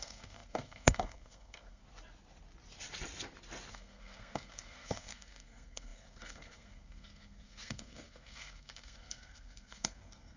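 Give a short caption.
Paper pages of a book being turned: rustling and crinkling of paper with scattered clicks and taps of handling.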